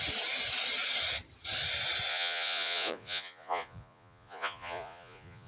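Aerosol brake cleaner sprayed onto a drum brake assembly in two hissing bursts of about a second and a half each, washing off old brake fluid; the spraying stops about three seconds in, and a few faint clicks follow.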